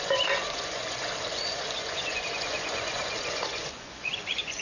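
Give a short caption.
Bottle gourd palya bubbling and hissing faintly in a clay pot.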